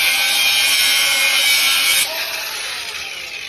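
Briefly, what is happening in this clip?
Small cordless angle grinder cutting metal: a few light handling knocks.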